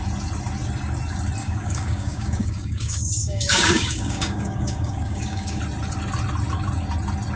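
Water poured from a bowl into a large stainless steel stockpot, the loudest splash about three seconds in, over a steady low hum.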